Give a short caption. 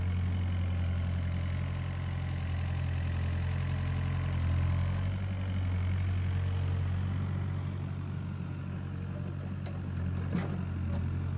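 Diesel engine of a Doosan DX55WA wheeled excavator running steadily while the arm digs soil.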